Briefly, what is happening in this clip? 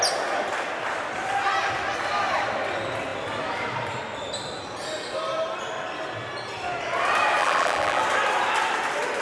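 Live game sound in a large gym: a basketball bouncing on a hardwood court amid indistinct spectator chatter and shouts.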